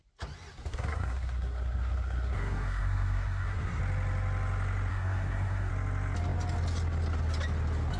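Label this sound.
excavator engine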